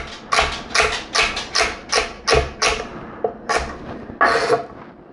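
Chef's knife dicing celery on a wooden cutting board: a run of crisp chops, about two or three a second, that stops about four and a half seconds in.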